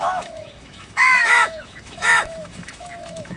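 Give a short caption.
A flock of house crows calling: several harsh caws.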